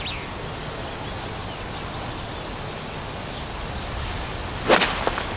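An 8-iron striking a golf ball: one sharp click about five seconds in, after a few seconds of quiet as the golfer sets up over the ball.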